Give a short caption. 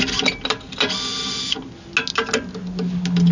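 Cordless driver running in several short bursts with a whining motor, backing out the fasteners that hold the old feed wheels on a shaper power feeder. Clicks and knocks of metal parts and tools being handled come between the runs.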